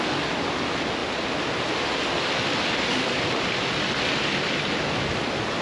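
Steady wind, an even rushing hiss with no distinct events.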